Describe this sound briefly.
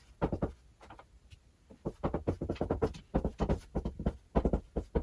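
Dry-erase marker writing on a whiteboard.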